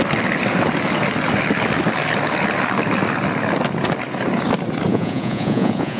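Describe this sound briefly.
North American P-51D Mustang's Packard Merlin V-12 engine running steadily at idle, propeller turning.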